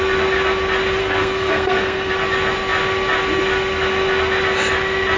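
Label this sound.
machine hum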